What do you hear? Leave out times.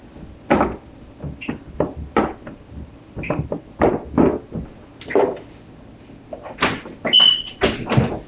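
Food and containers being handled and put into a refrigerator: irregular knocks, clicks and rustles as items are set onto the shelves, with two short high-pitched chirps.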